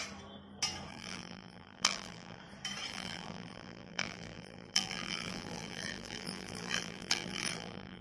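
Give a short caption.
Metal spatula scraping and clinking on a cast-iron dosa tawa as mini dosas are lifted off.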